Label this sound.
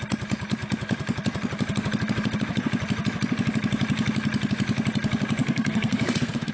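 mini bike engine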